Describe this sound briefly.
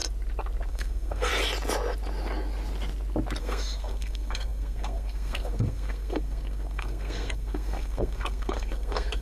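Close-up chewing and biting of chicken and rice eaten by hand, with crunchy bites and small wet clicks, over a steady low hum.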